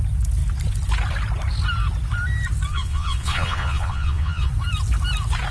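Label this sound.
water lapping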